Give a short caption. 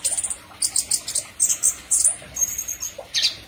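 Chestnut-capped thrush (Zoothera interpres) singing a long run of quick, varied chirps and whistled phrases, with a couple of short breaks.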